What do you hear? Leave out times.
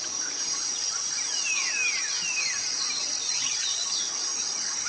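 Rainforest ambience.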